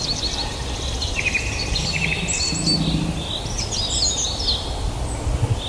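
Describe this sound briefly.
Woodland birdsong: several songbirds singing and calling with rapid trills, over a steady low rumble.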